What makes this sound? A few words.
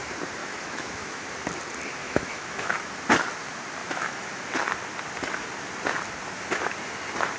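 footsteps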